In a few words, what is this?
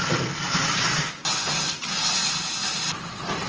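roller shade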